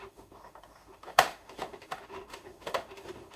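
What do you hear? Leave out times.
Screws being driven by hand with a screwdriver into the plastic body of a Bigtrak toy, with irregular small clicks and scrapes of the screwdriver and plastic parts being handled.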